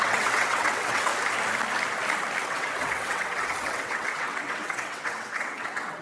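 Audience applauding, a dense crackle of many hands clapping that fades away near the end.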